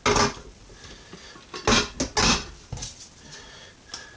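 Glass slow-cooker lids and serving spoons being set onto the crock inserts: sharp clinks and knocks, three louder ones in the first two and a half seconds, then a few lighter taps.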